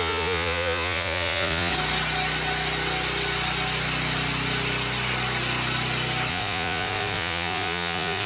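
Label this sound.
small engine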